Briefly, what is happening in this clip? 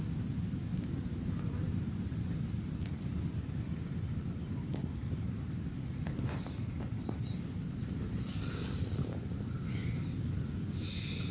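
Outdoor ambience: a steady, high-pitched insect trill over a constant low rumble, with a few faint clicks.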